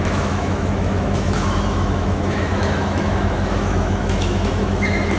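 Badminton rally: sharp racket hits on the shuttlecock, several spread through, the sharpest just before the end, over a steady low hum of the hall. A brief high squeak comes near the end.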